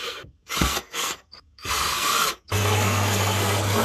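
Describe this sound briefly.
Knocks and taps on wood and metal.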